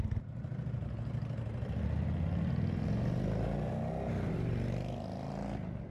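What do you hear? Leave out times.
Indian Chieftain V-twin breathing through Bassani Xhaust slip-on mufflers, being revved.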